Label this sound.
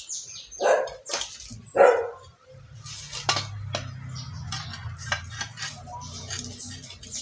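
dog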